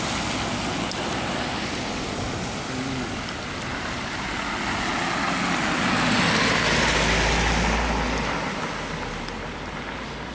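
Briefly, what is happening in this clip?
Cars driving by on a wet road, their tyres hissing.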